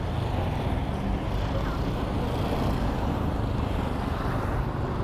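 Steady road traffic noise from vehicles passing on the street.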